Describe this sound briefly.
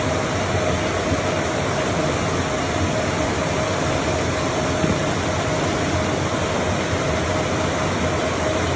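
Steady, even background noise with a faint constant hum in it and no distinct events.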